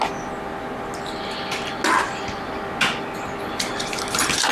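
A few short sharp clicks and taps as an iPhone X logic board is unclipped from its board holder and handled on the bench, with a cluster of taps near the end, over a faint steady hum.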